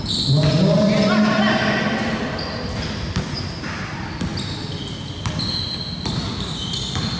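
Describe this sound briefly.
Basketball game play: sneakers squeaking on the court and the ball bouncing, with many short high squeaks and sharp knocks.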